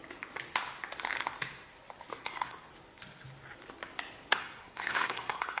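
Plastic surprise-egg toy capsule being twisted and pried at, with sharp plastic clicks, mixed with foil wrapper crinkling. The capsule is stiff and hard to open.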